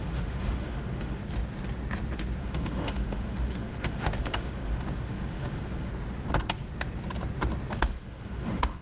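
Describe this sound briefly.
Plastic clicks and taps as a rear-view mirror mount cover is handled and pressed back into place, over a steady low hum.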